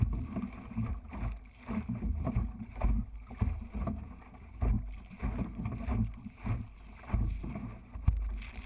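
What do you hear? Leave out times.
Water rushing and splashing along the hull of a small sailing dinghy under way, with wind buffeting the microphone in uneven gusts.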